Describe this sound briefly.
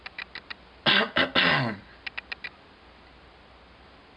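A man coughing in three short bouts while swallowing a halved pill with water, a sign of the swallowing difficulty he has with multiple sclerosis. Between the coughs come many soft, quick clicks in twos and threes.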